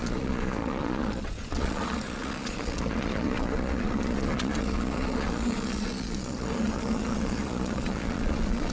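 Mountain bike rolling along a trail: steady tyre noise with scattered sharp clicks and rattles from the bike, and wind buffeting the camera's microphone.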